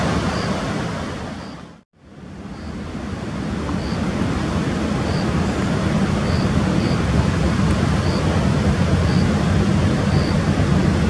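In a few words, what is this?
ambience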